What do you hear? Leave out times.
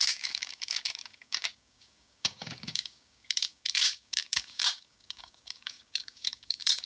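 Hard plastic parts of a DX Zyuohger cube-animal combining robot toy clicking, rattling and snapping together as they are folded and joined by hand.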